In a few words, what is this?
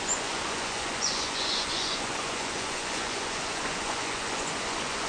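ambient noise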